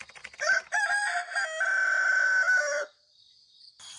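A rooster crowing: a few short clucks, then one long crow lasting about two seconds. Near the end a steady high hiss of outdoor ambience sets in.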